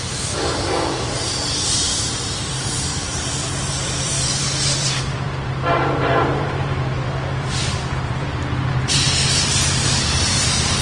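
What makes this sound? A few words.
train horn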